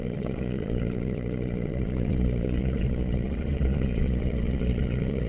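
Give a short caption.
A boat's engine idling with a steady low hum.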